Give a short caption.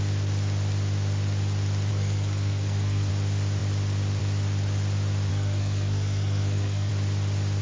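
Steady electrical hum with hiss on an empty sound track: the film was shot without sound, so only the noise of the transfer's audio chain is heard.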